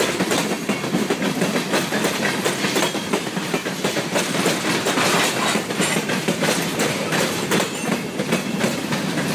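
Freight train tank cars and a covered hopper rolling past, steel wheels clicking and clacking over the rail joints in a dense, uneven run of knocks over a steady rolling rumble.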